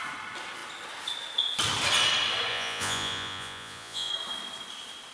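Volleyball being struck three times during a rally, sharp slaps that echo around the large sports hall, with short high squeaks of players' shoes on the court floor between the hits.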